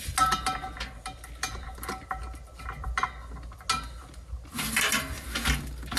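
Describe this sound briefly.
Light metallic clicks, taps and clinks of a hex key working the set screw on a furnace blower wheel's hub.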